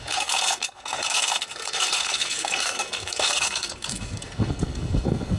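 Hand chain of a small chain hoist rattling and clinking in quick pulls as it lowers the bulldozer's heavy clutch pressure plate, then a few duller clunks.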